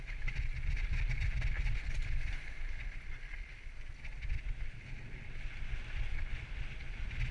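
Mountain bike descending a rough gravel trail: wind rumbling on the bike-mounted camera's microphone, with the tyres crunching over loose stones and the bike rattling over bumps.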